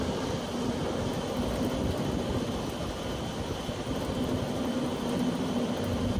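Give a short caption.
Trane condenser unit's new condenser fan motor running on a test run, the fan blade moving air in a steady whoosh over a steady low hum. A few brief knocks sound along the way.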